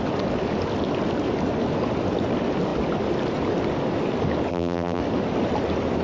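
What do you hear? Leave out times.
Shallow creek running steadily over rocks and stones, a constant rushing of water with no breaks.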